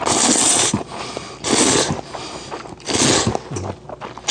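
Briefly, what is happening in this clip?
A person slurping ramen noodles loudly.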